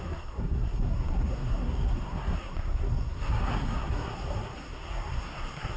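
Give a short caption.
Blade 360 CFX electric RC helicopter in flight, set up for low head speed.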